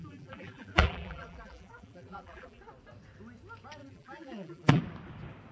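A 6-inch aerial firework shell: the mortar's launch bang about a second in, then the shell bursting near the end, two sharp bangs about four seconds apart, each trailing off in a long echo.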